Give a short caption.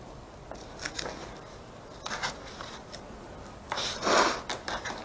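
Paper backing of a large vinyl decal rustling and crinkling as it is peeled back and bent by hand: a few short crinkles.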